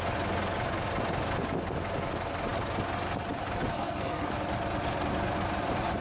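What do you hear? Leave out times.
Tractor engine running steadily under load, pulling a seedling transplanter.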